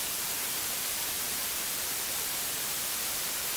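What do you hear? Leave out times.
Steady, loud hiss of analog television static, the sound of a TV set receiving no signal.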